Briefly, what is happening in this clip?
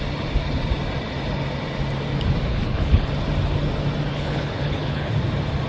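Wind buffeting the microphone over a steady, distant engine drone.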